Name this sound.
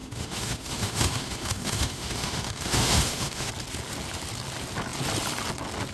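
plastic bag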